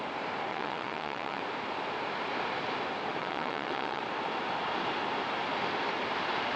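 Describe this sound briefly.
Sea surf breaking over coastal rocks.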